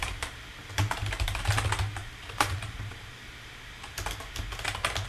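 Typing on a computer keyboard: irregular bursts of keystrokes with a short lull in the middle, over a steady low hum.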